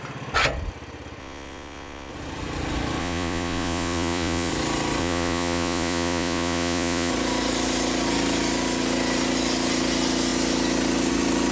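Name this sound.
sawmill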